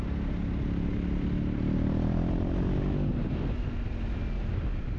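BMW R 1250 GS boxer-twin motorcycle engine running while under way, its note rising briefly about two seconds in.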